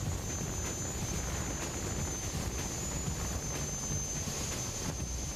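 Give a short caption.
Quadcopter drone's rotors running steadily in hover, a loud even buzz and rush with a thin high whine over it, as picked up by the drone's own camera.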